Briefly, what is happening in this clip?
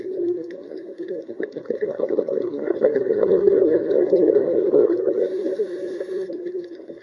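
Scuba diver breathing through a regulator, heard underwater.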